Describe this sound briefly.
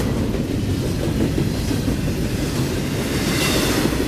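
CSX double-stack container train of well cars rolling past at close range: a loud, steady rumble of steel wheels on the rails with clickety-clack as the wheel sets pass.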